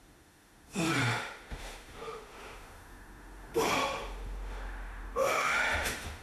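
A man breathing hard from exertion during a dumbbell workout: three loud, forceful gasping breaths, the first about a second in and the others roughly every two seconds after.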